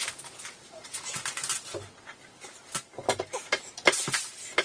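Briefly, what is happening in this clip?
Handling sounds of a reclaimed cedar plank shelf and its square steel bar legs.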